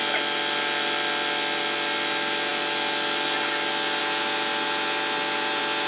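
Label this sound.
hum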